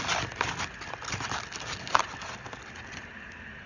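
Paper food wrapper crinkling and crackling in irregular clicks over the first two seconds, ending with one sharp click.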